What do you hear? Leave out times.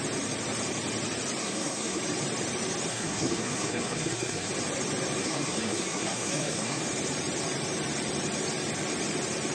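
Richpeace computerized heating-wire sewing machine running, its sewing head stitching as the gantry moves across the sheet: a steady mechanical whir with a constant hum.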